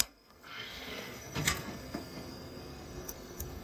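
Weatherproof isolator switch on an air-conditioning outdoor unit turned back on with a sharp click, reapplying power to the unit; a second click follows about a second and a half later, over steady outdoor background noise.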